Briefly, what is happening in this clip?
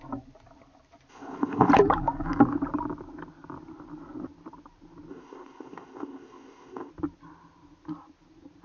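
Water splashing and sloshing around a speargun-mounted camera as the spearfisherman comes up from underwater to the surface.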